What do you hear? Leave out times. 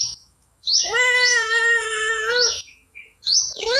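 A domestic cat meows back in long drawn-out calls.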